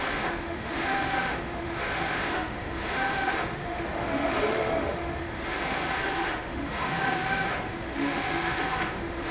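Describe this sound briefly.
EXILE Spyder II direct-to-screen inkjet printer running a print.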